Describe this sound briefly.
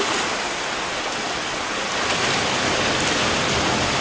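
Sea and wind noise.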